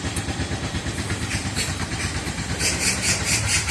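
Steady low rumble of an engine running, from construction machinery working nearby. About three seconds in, a quick run of scratchy strokes, roughly five a second, comes over it.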